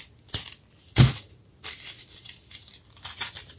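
Plastic bead bags crinkling and rustling as they are handled, with two loud, sharp crackles about half a second in.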